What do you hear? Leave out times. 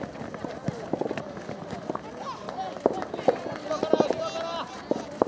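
Voices shouting and calling out across a youth football pitch during open play, some of them high-pitched, with scattered sharp knocks standing out as the loudest moments toward the later part.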